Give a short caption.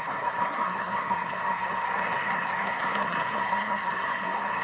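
Vorwerk Thermomix motor starting abruptly and running steadily with a high whine and a light, rapid ticking, its blade stirring a thick cream-cheese and horseradish dip with pomegranate seeds in the lidded bowl.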